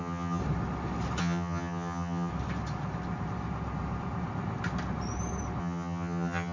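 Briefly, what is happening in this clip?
A crab workboat's engine running steadily under way, with a few sharp clicks and clanks from wire crab pots being handled.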